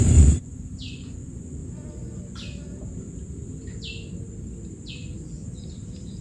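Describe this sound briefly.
Steady high-pitched insect drone over a heavy low rumble of outdoor noise.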